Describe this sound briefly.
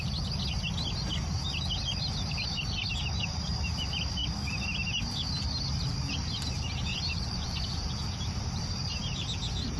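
A group of young chicks peeping continually in short, irregular high notes, with a steady high insect trill, likely crickets, behind them and a low background rumble.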